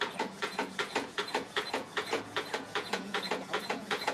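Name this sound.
clicking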